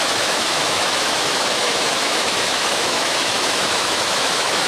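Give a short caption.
Water fountain jets spraying and splashing back down: a steady, even rush of falling water.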